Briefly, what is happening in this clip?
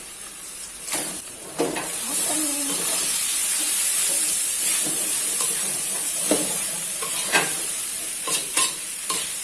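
Chopped young papaya stir-frying in a pan: a steady sizzle with a spatula knocking and scraping against the pan.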